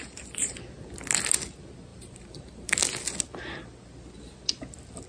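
Hands kneading and squeezing blue glue slime in a plastic bowl: faint sticky crackles and clicks in short clusters, the main ones about one and a half seconds in and again around three seconds in.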